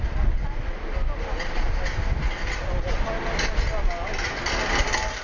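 Loud outdoor city street noise: a steady low rumble of traffic with indistinct voices mixed in.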